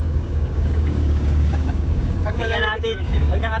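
Steady low rumble of a jeepney's engine and road noise, heard from inside its open passenger cabin while it moves.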